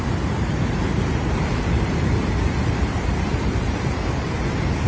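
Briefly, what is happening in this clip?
Fast-flowing floodwater rushing in a steady, even noise.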